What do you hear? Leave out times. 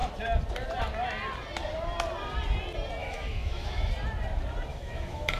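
A fastpitch softball bat striking a pitched softball.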